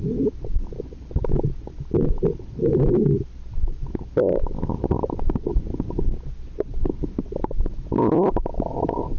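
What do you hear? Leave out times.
Stomach and intestines gurgling and rumbling, heard through a stethoscope held to the belly: digestion sounds a few hours after a meal with wine. The gurgles come and go without pause.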